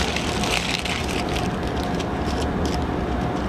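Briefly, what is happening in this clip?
Parchment paper crinkling and rustling as a zucchini is wrapped in it by hand.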